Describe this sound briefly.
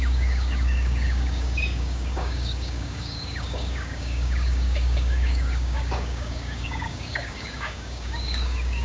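Outdoor ambience: wind buffeting the microphone in a low, gusting rumble.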